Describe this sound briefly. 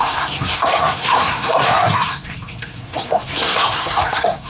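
Water running from a bathroom tap with irregular splashing as hands move in it.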